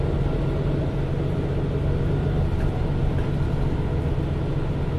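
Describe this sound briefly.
MAN A21 Lion's City NL323 city bus running in service.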